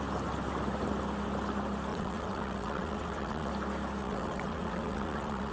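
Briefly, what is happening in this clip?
A small marsh boat under way: a steady motor hum with water rushing and swishing along the hull.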